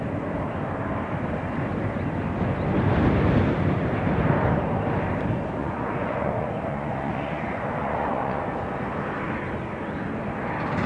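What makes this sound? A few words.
diesel locomotive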